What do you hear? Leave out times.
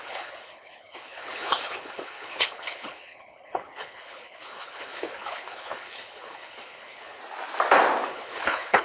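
Plastic trash bags crinkling and rustling as they are handled and shifted among cardboard in a dumpster, in irregular bursts with a few sharp clicks.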